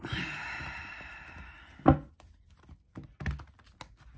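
A tarot deck being riffle-shuffled, a rustling whirr of cards that fades over about two seconds. It ends in one sharp knock as the deck is squared, followed by a few light clicks and taps of cards handled and laid on the table.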